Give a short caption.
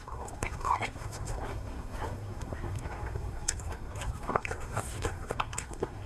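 Close-up eating sounds of sea snail meat being bitten and chewed, with many wet mouth clicks and smacks over a steady low hum.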